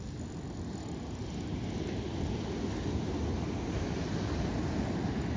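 Wind buffeting the microphone with a steady low rumble, over the wash of surf breaking on the beach.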